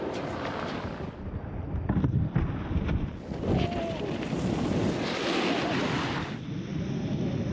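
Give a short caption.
Wind buffeting a GoPro camera's microphone at riding speed, with the hiss and scrape of board edges on groomed snow. The noise swells and eases as the riders turn.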